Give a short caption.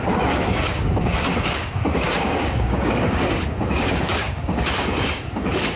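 Level-crossing warning bell ringing with a steady repeating tone.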